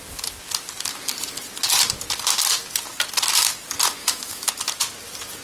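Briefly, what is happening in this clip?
Plastic twisty puzzle cube being turned by hand: a string of irregular, sharp plastic clicks and clacks as its pieces snap round.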